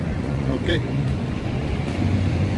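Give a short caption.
A motor vehicle engine running steadily at low revs, a continuous low rumble.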